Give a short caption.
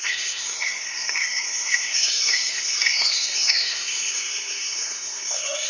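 Birds singing and calling in the woods: repeated short chirps and gliding whistled notes.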